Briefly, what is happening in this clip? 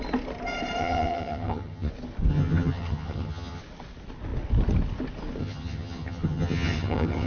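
Wind buffeting the microphone over the rumble of a mountain bike riding a trail.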